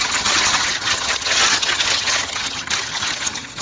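Clear plastic bag crinkling continuously and irregularly as it is handled and pressed against the body.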